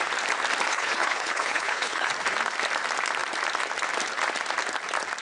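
A large seated audience applauding, a dense steady clatter of many hands clapping that breaks out all at once.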